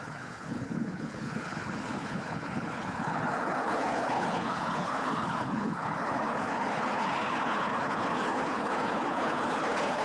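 Wind buffeting the microphone, a rushing noise that swells about two and a half to three and a half seconds in and stays up, with a faint steady hum underneath.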